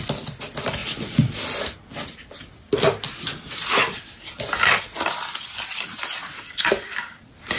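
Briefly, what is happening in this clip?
Cardstock being handled on a scoring board: scraping and rustling strokes as the sheet is scored, folded and creased by hand.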